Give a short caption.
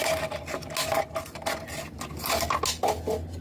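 Clear plastic PET bottle being handled, crinkling and clicking in irregular bursts.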